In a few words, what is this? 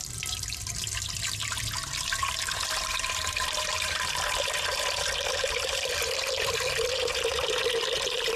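pouring water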